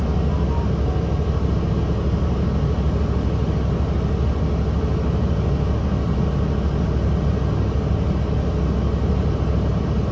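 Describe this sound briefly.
Cummins ISL inline-six diesel of a 2009 Nabi 40LFW hybrid transit bus, with Allison EP40 hybrid drive, running as a steady low rumble.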